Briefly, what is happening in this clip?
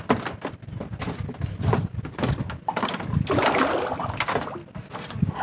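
Reservoir water lapping and sloshing around floating fish-cage floats, in uneven swells, with scattered irregular knocks and clicks.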